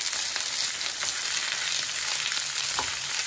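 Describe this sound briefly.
Minced boiled mushrooms and onion frying in vegetable oil, a steady sizzle full of fine crackles.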